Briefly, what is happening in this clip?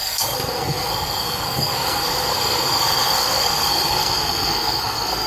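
Portable canister gas camping stove burner running with a loud, steady hiss and a thin high whine.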